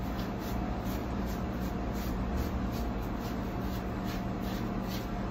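Paintbrush stroking over a carved wooden parrot: faint, repeated scratchy swishes, about two a second, over a steady low hum.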